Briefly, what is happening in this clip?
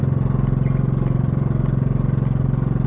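Engine of a motorized outrigger boat (bangka) running steadily under way, heard from on board as a steady low hum.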